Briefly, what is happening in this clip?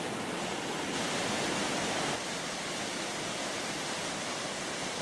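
Whitewater river rapids rushing steadily below.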